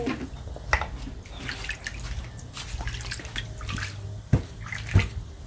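Water splashing and dripping in a shallow foldable PVC dog pool as a hand scoops water over a small dog during a bath, with a few sharper splashes about half a second in and three more in the second half.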